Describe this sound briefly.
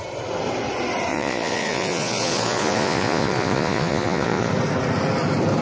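Formation of Black Eagles KAI T-50B jet trainers passing overhead, their jet engines making a loud, steady roar.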